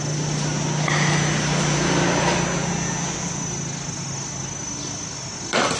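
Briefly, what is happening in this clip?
Steady high-pitched chirring of insects, with a spoon clinking in a ceramic plate of tamarind.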